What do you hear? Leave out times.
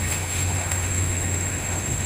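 Steady high-pitched drone of insects.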